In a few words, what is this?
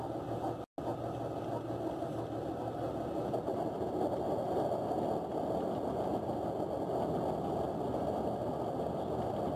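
boat engine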